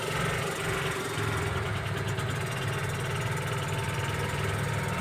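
Club Car Precedent golf cart's 13-horsepower Kawasaki gas engine running steadily as the cart drives along, getting a little louder about one and a half seconds in.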